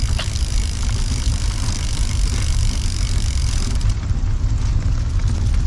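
Steady low rumble of a recumbent trike rolling along a paved path, with wind buffeting the microphone.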